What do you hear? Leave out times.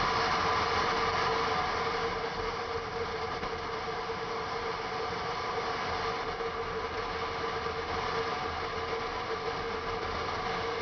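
Honda NC750S parallel-twin engine running steadily at cruising speed, mixed with wind and road noise on the action camera.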